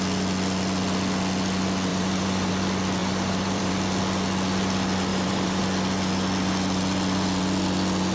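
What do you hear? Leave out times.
Diesel tractor and truck engines running in a steady drone.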